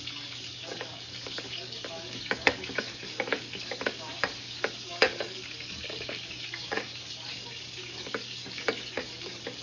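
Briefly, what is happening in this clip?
Chicken pieces frying in a pan, a steady sizzle, with irregular clicks and knocks of lemon halves being twisted and pressed on a glass citrus reamer.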